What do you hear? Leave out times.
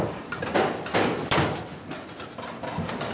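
Steel rebar being worked with a long-handled hand tool: a run of irregular metallic knocks and clanks.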